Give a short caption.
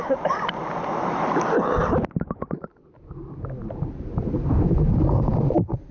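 A child's laughter and voice.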